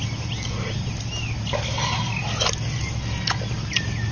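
Watermelon being bitten and chewed: scattered short wet crunches and slurps over a steady low hum.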